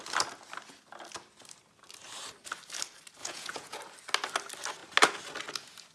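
Crinkling, rustling and clicking from a Paw Patrol fire truck toy's box and plastic packaging as the truck is handled in its insert, in irregular bits with a sharp click about five seconds in.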